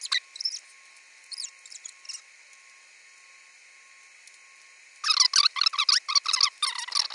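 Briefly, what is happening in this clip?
Rosin-core solder melting onto a circuit board's connector pins under a soldering iron.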